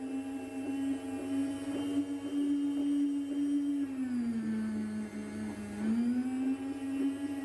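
Maksindo MKS-M19 electric frozen-meat slicer running, its motor and circular blade giving a steady hum. For about two seconds midway the hum sags in pitch and then recovers, as the blade cuts through a piece of beef pushed on the carriage.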